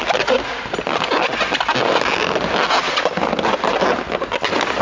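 Latex party balloons rubbing against one another with a dense run of sharp crackles and squeaks, as a balloon piece is pushed and twisted into a balloon column.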